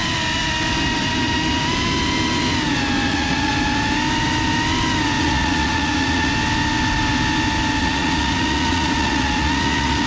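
FPV quadcopter's brushless motors and propellers whining steadily under the rush of air, heard from the drone's onboard camera. The pitch dips about two and a half seconds in and rises again right at the end as the throttle changes.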